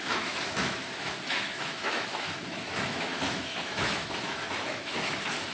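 Irregular thuds and slaps of MMA sparring: gloved punches and kicks landing and feet moving on the padded mat, with one heavier thud about three and a half seconds in.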